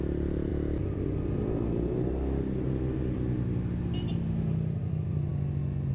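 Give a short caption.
Motorcycle engine running under the rider, its pitch repeatedly climbing as it accelerates and dropping back at gear changes and when easing off in traffic.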